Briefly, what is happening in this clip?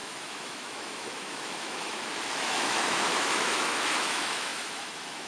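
Stormy sea surf.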